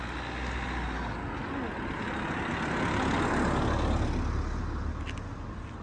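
A car driving past on the street, its tyre and engine noise swelling to a peak about three to four seconds in and then fading away.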